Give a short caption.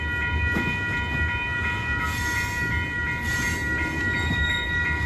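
Train rolling along the rails with a steady low rumble, a constant high-pitched ringing tone over it, and scattered clicks from the wheels.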